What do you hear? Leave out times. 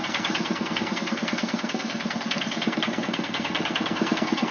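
Yanmar YSE12 single-cylinder marine diesel idling with a steady, rapid knock, heard from inside the yacht's cabin.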